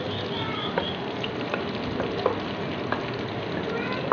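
Sliced onions sizzling steadily in hot ghee in a metal pot, with a few light knocks of a wooden spoon against the pot as they are stirred.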